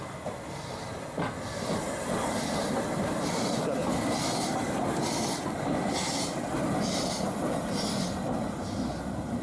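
LMS Ivatt Class 2MT 2-6-2 tank engine No 41312 running light at slow speed as it passes close by, its exhaust chuffing about once a second over the rumble and clank of its wheels on the rails. A sharp knock comes about a second in.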